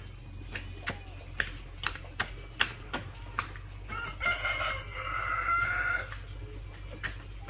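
A rooster crowing once, about four and a half seconds in, a call of about two seconds. Sharp taps or knocks sound on and off, roughly twice a second, throughout.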